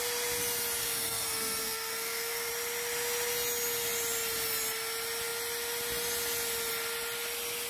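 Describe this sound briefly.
Electric rotary tool with a small disc grinding into the worn, chewed splines of an engine sprocket shaft.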